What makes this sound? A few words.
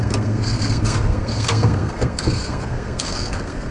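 fly line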